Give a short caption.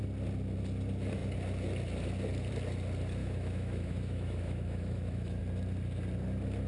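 2013 Can-Am ATV engine running at trail speed, mostly steady.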